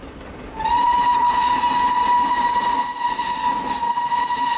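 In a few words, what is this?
train whistle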